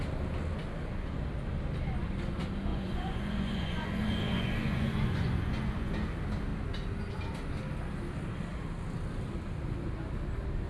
Zhonghua St., Luzhou Dist., New Taipei City - Intersection
Traffic Noise, Traditional temple festivals team, Roadside vendors selling chicken dishes, Binaural recordings, Sony PCM D50 + Soundman OKM II